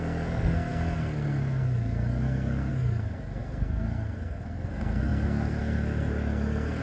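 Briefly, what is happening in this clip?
Honda Giorno 49cc four-stroke scooter engine running, its pitch falling and rising several times as it slows and speeds up.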